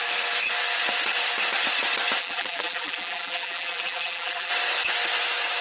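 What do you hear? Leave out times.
Scattered metal clicks, taps and clanks from the parts of a Reed 208 bench vise as they are handled and fitted.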